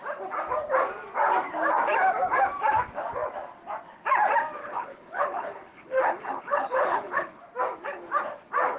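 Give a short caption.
Dogs barking at a distance.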